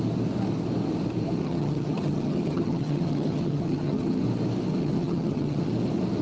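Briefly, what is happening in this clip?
Steady cabin noise inside an Airbus A330-200 taxiing: a low engine hum and rushing air, with a thin steady high whine above it.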